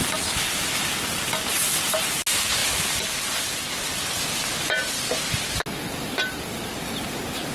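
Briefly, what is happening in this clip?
Diced raw meat frying in hot oil in a steel wok over a wood fire.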